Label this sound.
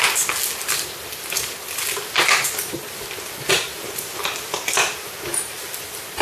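playing pets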